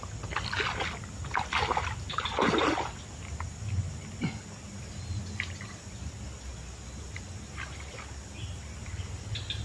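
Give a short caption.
Shallow muddy water splashing and sloshing as a person wades through it and handles a rod at the water's edge.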